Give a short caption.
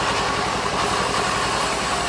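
Truck-mounted band sawmill running steadily: its engine and band saw blade make a loud, even drone as sengon timber is fed through. The tone shifts slightly a few times.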